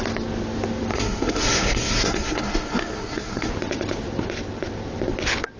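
Handling noise from a hand-held camera: irregular clicks, knocks and brief rustles over a steady low hum, cutting off abruptly about five and a half seconds in.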